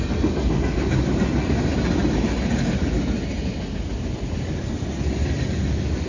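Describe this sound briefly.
Freight cars of a CSX manifest train rolling past: a steady rumble of steel wheels on the rails with a rhythmic clickety-clack.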